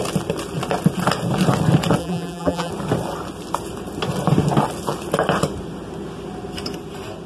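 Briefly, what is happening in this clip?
Wooden spoon stirring thick, fully cooked hot-process lye soap in a crock.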